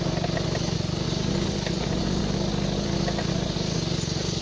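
Motorcycle engine running steadily as the bike is ridden along a dirt trail, with an even, rapid exhaust pulse.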